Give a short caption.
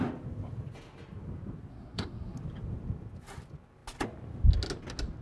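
A skillet being put into a kitchen range's oven: scattered metal clicks and knocks from the pan, rack and oven door.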